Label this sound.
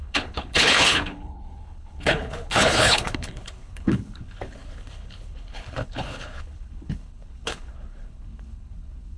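impact driver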